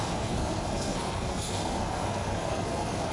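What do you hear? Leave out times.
ED4MK electric multiple unit running between stations, heard from inside the passenger car: steady wheel-on-rail running noise with a few faint clicks.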